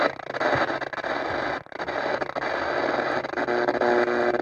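X-Bass retro-style portable radio's speaker hissing with static between stations as its tuning knob is turned. The hiss drops out briefly near the two-second mark, and faint steady tones begin to come through it in the last second or so.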